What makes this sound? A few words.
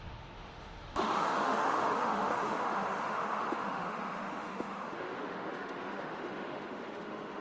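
car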